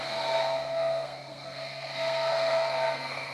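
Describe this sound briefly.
An Easy Wood turning tool cuts a spinning maple finial on a wood lathe, over the lathe's steady motor hum.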